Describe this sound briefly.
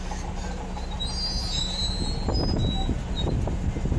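Large crawler bulldozer's diesel engine running while its steel tracks squeal and clank as it creeps forward onto a lowboy trailer.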